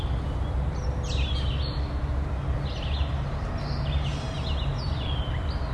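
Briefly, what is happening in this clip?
Many birds chirping and calling in quick short notes over a steady low rumble.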